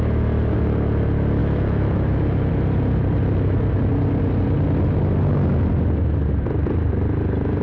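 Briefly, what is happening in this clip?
Motorcycle engine running steadily while riding at city speed, heard from the rider's own bike, with small changes in engine note as the throttle varies.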